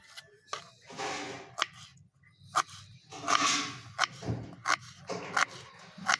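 Knife chopping onion on a wooden chopping board: sharp knocks of the blade hitting the board at irregular intervals, with two longer stretches of scraping and rustling in between.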